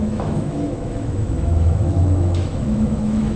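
Dance shoes and high heels stepping and pivoting on a hardwood floor, with two sharp clicks, over faint low held tones in the background.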